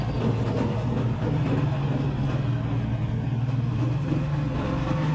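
A steady low rumble of a running engine.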